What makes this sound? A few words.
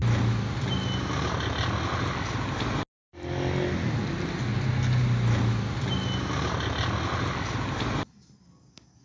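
background noise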